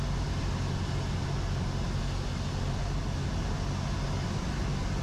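Cessna 172's piston engine and propeller heard from inside the cockpit, a steady low drone on final approach with no change in power.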